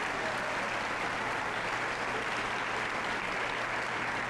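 Live audience applauding steadily, a dense even clapping.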